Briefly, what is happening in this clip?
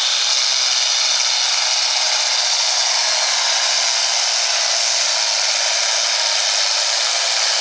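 International farm stock tractor's diesel engine at full throttle, pulling the sled under heavy load: a loud, steady rushing roar that holds without a break.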